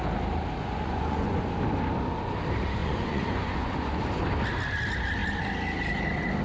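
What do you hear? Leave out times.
Honda GX200 single-cylinder four-stroke kart engine running hard, its pitch rising and falling as the kart brakes and accelerates through corners. Tyres squeal briefly several times in the turns.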